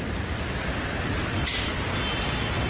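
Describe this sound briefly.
Continuous low rumble and wind noise on a phone's microphone in amateur footage of a large explosion's aftermath.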